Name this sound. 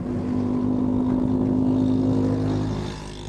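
engine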